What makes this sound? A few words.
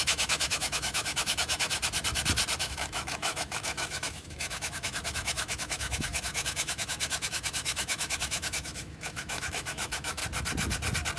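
sandpaper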